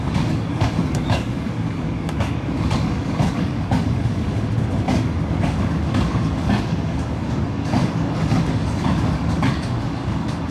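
Green Line Express passenger train rolling along the track: a steady low rumble with repeated clacks of the wheels over rail joints, about one or two a second.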